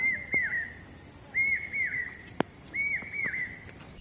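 A bird calling: three pairs of whistled notes, each note arching up and dropping away, repeated about every second and a half. A sharp click right at the start and a smaller one about two and a half seconds in.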